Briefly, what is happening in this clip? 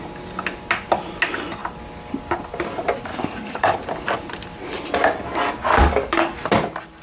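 Steel hemostats clicking and scraping against the plastic fuel tank filler neck of a Poulan Pro 46cc chainsaw while fishing a new fuel line out through the fill hole. The sounds are irregular small clicks and rubs.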